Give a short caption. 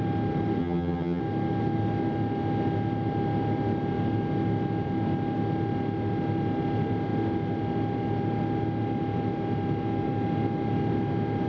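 Boeing 777-300 jet engines and airflow heard from inside the passenger cabin in flight after takeoff: a steady, loud drone with a constant high tone over a low hum.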